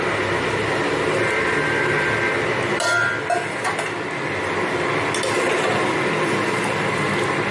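Steel kitchenware handled around a cooking pot: one sharp metallic clink with a short ring about three seconds in, followed by a few lighter clicks, over a steady low background hum.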